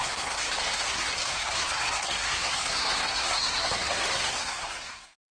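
A shallow stream running over rocks, a steady rush of water that fades out and stops about five seconds in.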